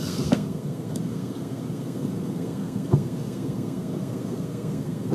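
Room tone: a steady low hum with two soft knocks, one about half a second in and another a little after three seconds.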